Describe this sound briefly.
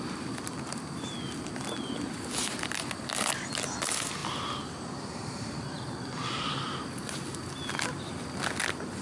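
Hands rummaging and digging through loose potting soil and sweet potato roots in a fabric grow bag.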